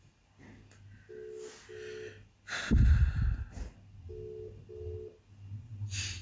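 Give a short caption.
Telephone ringback tone.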